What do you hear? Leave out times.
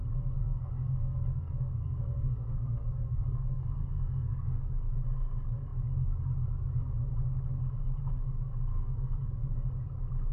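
A 20 hp Mariner outboard motor running at a steady cruising speed, heard as a low, even drone.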